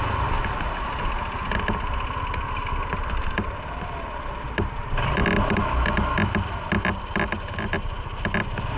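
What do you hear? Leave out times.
Steady road traffic noise, with scattered sharp clicks and knocks close to the microphone.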